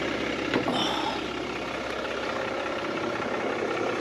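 Toyota LandCruiser 300 Series twin-turbo V6 diesel idling steadily, with a single sharp knock about half a second in.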